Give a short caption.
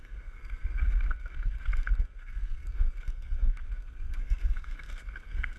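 Wind buffeting the camera microphone on a fast mountain-bike descent, a loud steady rumble, with the rattle of the bike and the noise of its tyres over a rough dirt and gravel trail.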